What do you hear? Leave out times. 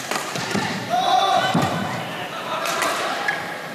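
Badminton rally.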